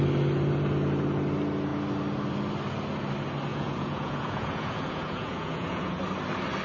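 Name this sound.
car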